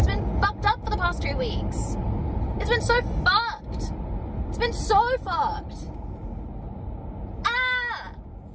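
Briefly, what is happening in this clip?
Steady road and engine noise inside a moving car's cabin, with a woman's voice breaking in with short non-word vocal sounds several times.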